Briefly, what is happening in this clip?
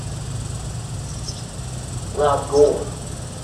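An insect chirping outdoors.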